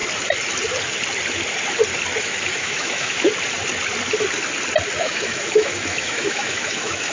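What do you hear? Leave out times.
Steady rush of a stream, with a few brief sharp clicks.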